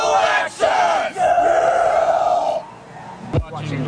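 A small group of young people yelling together, ending in one long held shout that breaks off about three seconds in.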